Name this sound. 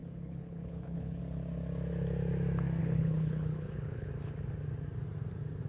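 vehicle engine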